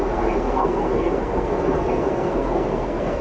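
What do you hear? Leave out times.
R68A subway car running at speed through a tunnel, heard from inside the car: a steady rumble of wheels on rail that holds an even level throughout.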